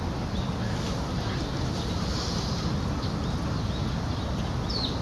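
A few faint, high bird chirps over a steady low background rumble, with one short falling call about four and a half seconds in.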